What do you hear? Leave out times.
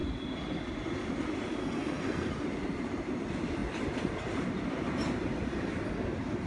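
CN double-stack container freight train rolling past, a steady rumble of wheels on rail with regular light clicks.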